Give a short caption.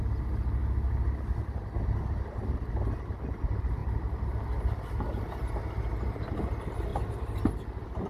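Dump truck's diesel engine running steadily while the hydraulic hoist tips the bed.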